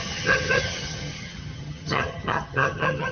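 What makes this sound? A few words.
dog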